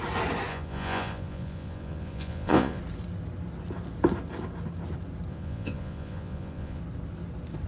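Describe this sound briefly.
Hands stretching and folding wet sourdough dough in a glass bowl.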